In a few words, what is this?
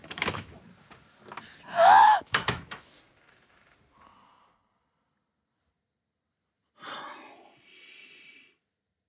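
knocking, gasp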